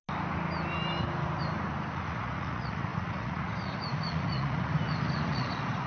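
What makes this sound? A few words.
bird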